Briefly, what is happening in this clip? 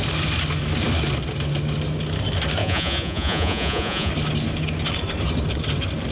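Diesel engine of a Bobcat T650 compact track loader running steadily under load, with a brush cutter shredding brush and sharp cracks of breaking branches.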